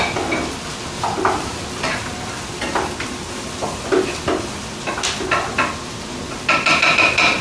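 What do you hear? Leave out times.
Food sizzling in a pan on a stove.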